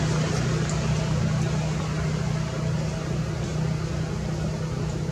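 Steady low hum of a running engine over an even hiss.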